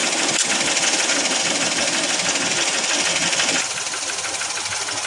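Daihatsu Ayla engine idling with a fast, even mechanical clatter; the engine had run out of oil through missed servicing and is said to be the one part at fault. A sharp click sounds about half a second in, and the sound drops a little about two-thirds of the way through.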